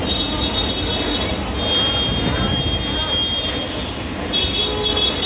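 Metro train running along the platform with a steady low rumble and a thin high wheel squeal that comes and goes three times.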